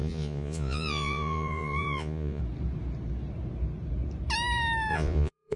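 A domestic cat meowing twice: two long meows about three seconds apart, over a low steady hum. The sound cuts out suddenly near the end.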